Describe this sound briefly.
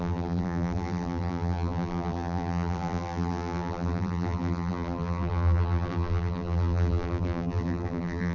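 Onboard sound of a racing go-kart at speed: the engine runs loud and steady, its whine rising and falling with speed around the track, with brief tyre squeals a few times.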